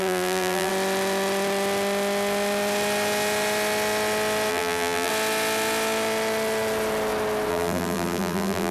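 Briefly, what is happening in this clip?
Honda CBR1100XX Super Blackbird's inline-four at highway cruise, heard through Takkoni mufflers with straight pipes inside from a microphone under the seat.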